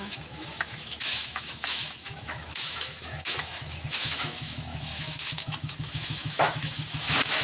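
Machete chopping into dense brush and vines: about seven sharp, irregular chops amid rustling leaves and snapping stems, over a steady low drone.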